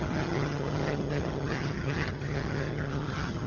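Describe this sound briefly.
Minibike engines revving hard as a pack races on a dirt track, heard from the rider's own bike with wind buffeting the microphone; the nearest engine's pitch keeps rising and falling as the rider works the throttle and gears.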